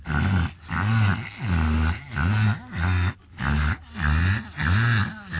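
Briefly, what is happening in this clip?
Orca (killer whale) imitating a boat motor: low, engine-like droning calls whose pitch wavers up and down.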